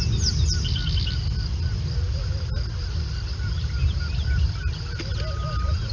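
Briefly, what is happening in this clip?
Several wild birds chirping and calling at intervals.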